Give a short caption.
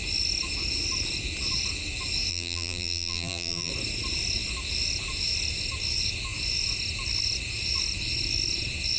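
A night chorus of frogs calling in quick, evenly repeated pulses, over a steady high-pitched trilling.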